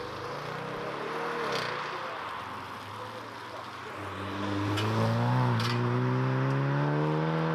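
Large Audi sedan's engine revving hard as it accelerates away, its pitch climbing steadily with a couple of short sharp cracks around a dip near the middle. Before that, another car's engine pulls away more quietly.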